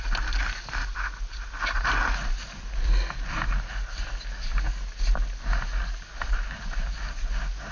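Snowmobile heard through an onboard microphone: a low, uneven rumble with buffeting that rises and falls irregularly, and scattered knocks.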